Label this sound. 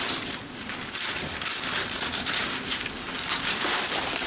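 tissue paper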